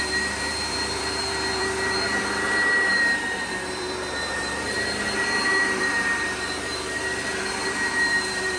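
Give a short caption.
Oreck XL upright vacuum cleaner running steadily as it is pushed over carpet, with a constant high-pitched whine over the rush of air.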